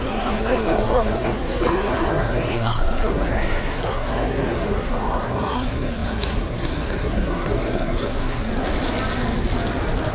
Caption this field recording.
In the hospital lobby, The counter of the medicine, Binaural recordings, Sony PCM D100+ Soundman OKM II